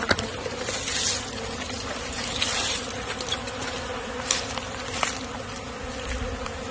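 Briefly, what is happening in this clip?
Honeybees buzzing in flight around their hive entrances: a steady hum from many bees out on a cleansing flight.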